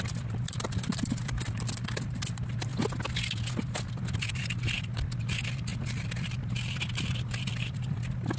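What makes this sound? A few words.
wooden model parts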